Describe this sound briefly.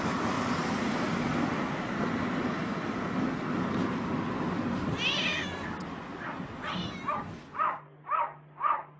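Domestic cat meowing over steady car noise.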